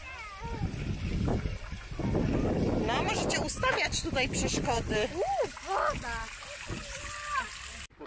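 Children's high-pitched voices calling and squealing, with water splashing underneath that is strongest a couple of seconds in.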